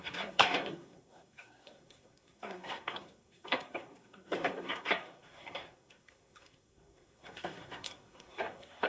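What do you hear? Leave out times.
Hands working wires and push-on connectors off a microwave oven's door interlock switches: a run of small clicks, rattles and scrapes against the metal cabinet, in three bursts with short pauses between.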